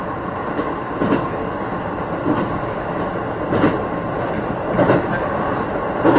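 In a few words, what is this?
train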